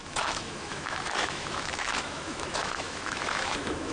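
Irregular footsteps, about one to two steps a second, each a short crunchy stroke.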